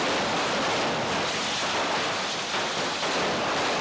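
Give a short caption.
Many handheld gunpowder canes (canyes) burning at once in a cordà, a loud, continuous hissing rush of spraying sparks with scattered crackles and pops.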